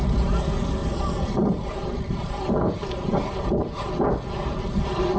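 Wind buffeting the microphone as a steady low rumble, with several short louder swells about a second apart.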